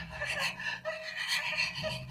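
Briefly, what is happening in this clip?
A man's improvised vocalizing, breathed and voiced close into a microphone cupped in his hands, in short broken fragments.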